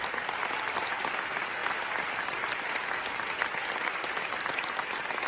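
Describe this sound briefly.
A large theatre audience applauding: dense, steady clapping from many hands.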